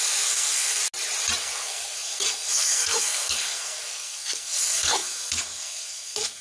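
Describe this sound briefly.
Marinated pork slices sizzling loudly in a hot wok, just added with their marinade, while a spatula scrapes and knocks against the pan a dozen or so times as the meat is stirred.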